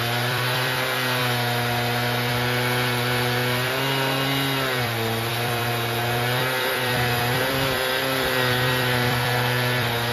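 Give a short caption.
Stihl MS880 two-stroke chainsaw ripping a slab through spalted yew on a Logosol F2 chainsaw mill, running at a steady high note that sags briefly a few times as the cut loads the engine.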